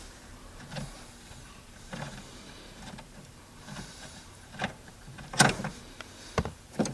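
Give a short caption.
Seat belt retractor being handled and worked loose from its mount in the pillar: a quick run of plastic and metal clicks and knocks, quieter fumbling.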